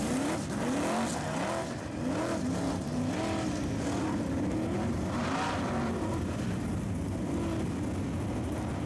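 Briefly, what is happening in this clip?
Dirt late model race car's V8 engine running hard as it laps a dirt oval. Its pitch rises and falls as the driver lifts for the turns and accelerates again.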